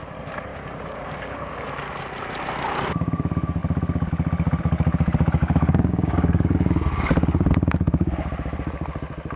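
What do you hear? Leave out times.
Hero CBZ Xtreme's single-cylinder engine running as the motorcycle is ridden over a rough dirt track, with clattering and scraping from the bumpy ground.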